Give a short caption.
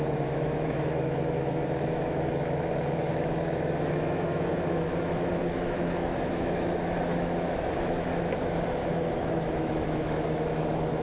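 Polaris snowmobile engine running under way.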